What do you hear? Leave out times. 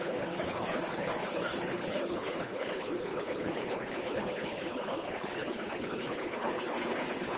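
A machine's motor running with a steady hum.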